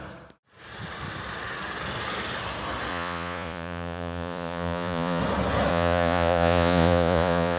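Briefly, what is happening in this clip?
Heavy lorries driving past on a road.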